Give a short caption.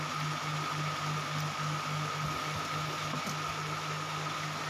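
8500B-model industrial lockstitch sewing machine running steadily with a motor whine, its timing freshly reset.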